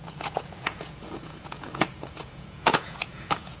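A box and its contents being handled: a string of scattered knocks and taps, the loudest about two and three seconds in.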